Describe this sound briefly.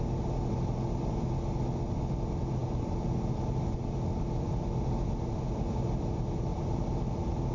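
Piper Arrow's four-cylinder Lycoming engine and propeller droning steadily in flight, a constant low hum with no change in power.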